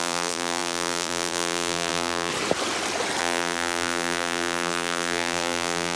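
A small rocky stream rushing steadily, an even hiss of flowing water.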